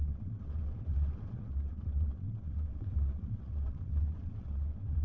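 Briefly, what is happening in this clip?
Strong hurricane wind gusting and buffeting the microphone: an uneven low rumble that surges and eases with the gusts, with a few faint knocks.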